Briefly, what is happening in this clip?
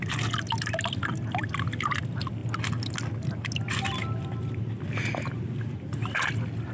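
Water dripping and splashing as a wet mesh scoop net is lifted from and dipped back into shallow weedy pond water.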